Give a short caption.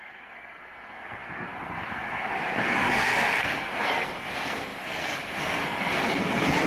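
A Class 43 HST diesel express passing through a station at speed.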